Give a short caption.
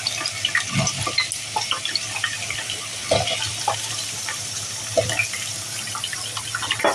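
Potato chunks frying in hot oil in a nonstick wok.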